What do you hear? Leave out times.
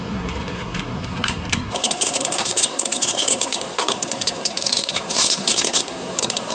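Stainless-steel heat-treating foil crinkling and crackling as gloved hands unfold a packet around a just-hardened knife blade.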